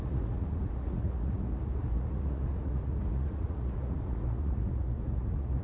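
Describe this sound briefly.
Jeep driving on a cleared road: steady low rumble of road noise and wind buffeting the microphone.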